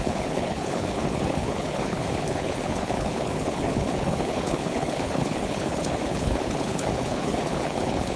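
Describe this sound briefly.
Steady rain falling on tree leaves and puddled ground, with the patter of scattered single drops.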